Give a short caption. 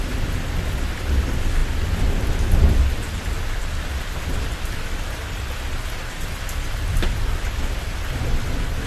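Rain falling steadily on a roof.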